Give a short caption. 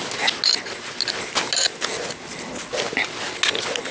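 Irregular clicks, clatter and rustling of tools and metal engine parts being handled.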